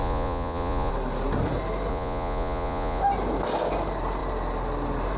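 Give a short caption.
Iveco side-loader garbage truck working, its engine running and its hydraulic lifting arm emptying wheelie bins: rising whines as the engine and hydraulics work up, with knocks and clanks of bins being tipped and set down.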